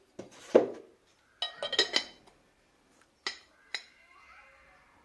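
Porcelain canisters and their lids clinking and knocking against each other and the polystyrene packing tray as they are handled: a loud knock about half a second in, a quick run of clinks around two seconds, then two single clinks.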